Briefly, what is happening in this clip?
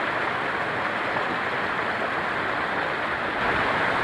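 Mountain stream rushing over small cascades between boulders.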